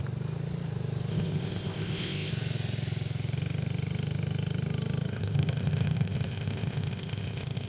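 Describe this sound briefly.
Small motorcycle engine running steadily at cruising speed, heard from a motorcycle riding along an unpaved dirt road.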